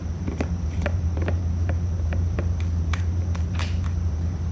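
Light, scattered clicks and taps, about one or two a second, from a Maine Coon kitten at play, over a steady low hum.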